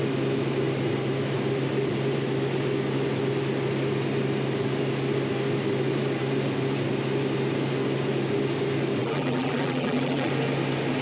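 Sprayer's engine running loudly inside the cab, a steady drone with one unchanging low hum.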